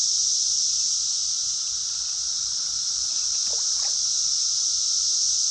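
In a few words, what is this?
insects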